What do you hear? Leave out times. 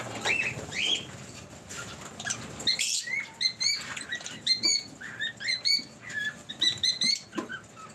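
A flock of aviary lovebirds chirping and twittering with many short, high calls, with bursts of wing flapping as birds fly on and off a perch.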